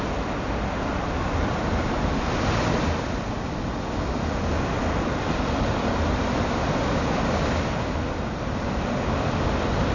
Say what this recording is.
Soundscapes > Nature
Heavy seawaves - Side - 14 06 2015 - 21h21
Lightly edited. Enjoy! And a happy new year.
Field-Recording, Sea, Side